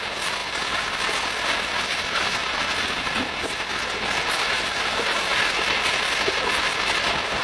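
Liver, onions, peppers and diced tomatoes frying in a pan with a steady sizzle as they are stirred with a spatula. A single sharp click at the end.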